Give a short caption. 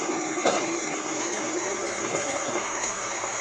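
Robot vacuum cleaner running steadily, a constant motor hum with a high hiss, with a few faint knocks along the way.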